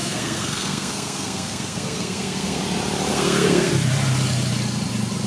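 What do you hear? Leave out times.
A motor vehicle's engine running steadily.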